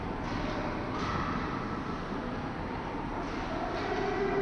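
Steady rumbling din of an indoor ice hockey rink during play, with faint drawn-out tones drifting over it.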